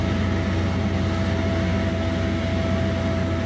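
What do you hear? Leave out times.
Steady machine drone with a low hum and a constant mid-pitched tone, unchanging throughout.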